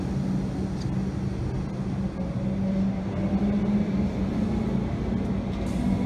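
Comeng electric suburban train moving along the platform: a steady electric traction hum over wheel-on-rail rumble. The hum rises in pitch near the end as the train gathers speed.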